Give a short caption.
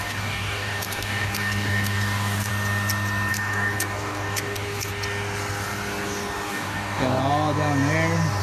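Hand pruners snipping creeping fig.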